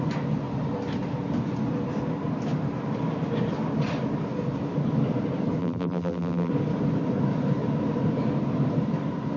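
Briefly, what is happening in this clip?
C751B electric train with Fuji Electric IGBT-VVVF traction heard from inside a car running at speed: a steady rumble of wheels on track with a thin steady tone.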